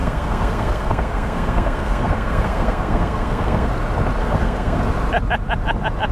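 Wind rushing over an open-top 2005 Chrysler Crossfire roadster driving at speed, with road and engine noise under it and the wind buffeting the microphone. A brief fast-pulsing tone comes in about five and a half seconds in.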